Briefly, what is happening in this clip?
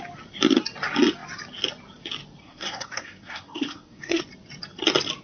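Close-miked biting and chewing of hard ice chunks dusted with green powder.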